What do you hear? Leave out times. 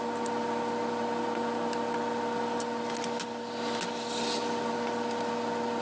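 Light clicks and taps of heater-core pipe fittings and a brass heater valve being handled and fitted on a workbench, with a few brief squeaks, over a faint steady hum of several pitches.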